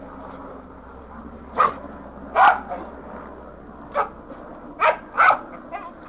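Kelpie-mix dog giving five short, sharp barks as it snaps at the spray from a garden hose, the loudest about a third of the way in and just past the middle. Under the barks runs the steady hiss of the hose spray.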